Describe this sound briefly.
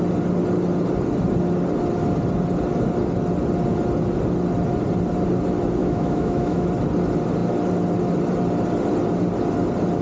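Twin Yamaha 250 V6 outboard motors running steadily under way: an even engine drone over a broad rushing noise, with no change in pitch.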